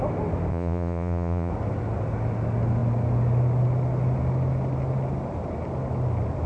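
A steady low motor hum, like a vehicle engine running nearby, over a faint background hiss; the hum shifts slightly about five seconds in.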